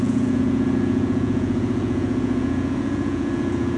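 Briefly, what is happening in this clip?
Vintage Otis freight traction elevator's machine running as the car travels: a loud, steady motor hum with a faint higher whine over it.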